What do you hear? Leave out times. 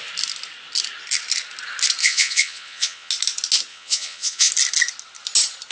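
Small metal parts of a vintage Sears Kenmore hair dryer clicking and rattling as they are handled and taken apart by hand, the coiled heating element and housing among them.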